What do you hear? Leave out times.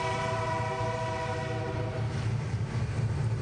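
Lake State Railway freight train approaching a grade crossing: the diesel locomotives' rumble grows steadily louder while the locomotive horn sounds four long blasts for the crossing.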